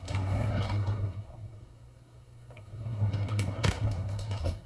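Wooden kitchen drawer sliding on its runners, twice, each slide lasting about a second and a half; the second ends in a sharp knock.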